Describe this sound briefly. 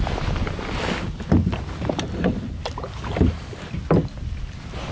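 A handful of irregular knocks and bumps against a plastic fishing kayak as the landing net and rod are handled, over low wind noise on the microphone.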